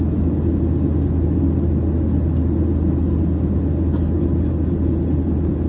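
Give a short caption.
Steady low rumble of an airliner's engines and airflow, heard inside the passenger cabin in flight.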